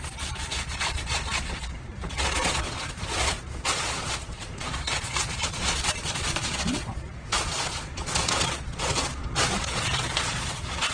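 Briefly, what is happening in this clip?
Charcoal pencil scratching and rubbing across thin pattern paper laid over fabric, with the paper crinkling under the hand; faint, in short irregular strokes.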